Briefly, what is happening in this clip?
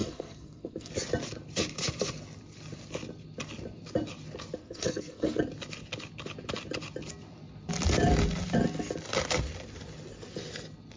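Bread dough being handled in a metal mixing bowl and on a baking sheet: irregular scrapes, knocks and rustles.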